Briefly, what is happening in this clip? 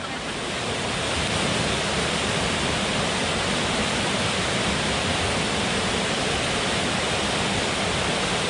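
River rapids.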